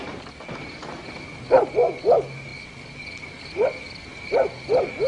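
A dog barking seven times in short groups (three quick barks, one on its own, then three more) over a steady high-pitched ringing tone.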